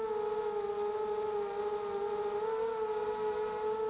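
Brushless motors and propellers of a ZMR250 racing quadcopter whining in flight, heard through its onboard camera; the pitch sags a little about one and a half seconds in and rises again with the throttle.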